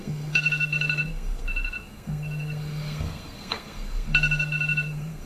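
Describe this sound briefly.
Smartphone alarm going off: a repeating ringtone of rapid high beeps.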